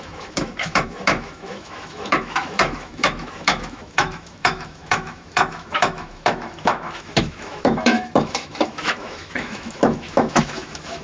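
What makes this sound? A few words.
hammer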